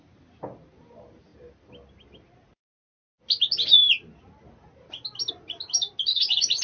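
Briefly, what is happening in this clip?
European goldfinch singing: a fast, tinkling twitter mixed with buzzy notes.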